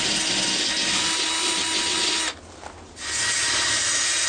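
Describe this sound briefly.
Black+Decker drill spinning a wire cup brush against the steel shell of an M1916 helmet, scouring off the last paint and primer.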